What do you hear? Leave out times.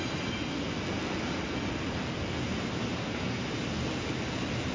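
Double-stack freight train rolling by: a steady rumble of the cars on the rails, with faint wheel squeal now and then.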